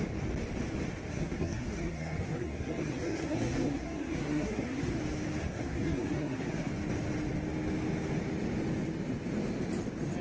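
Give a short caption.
Kawasaki Ninja 250R parallel-twin motorcycle cruising at steady highway speed: wind rushing over the microphone with a steady engine hum underneath.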